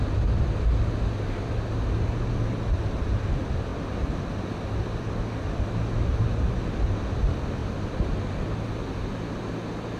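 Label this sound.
waterfall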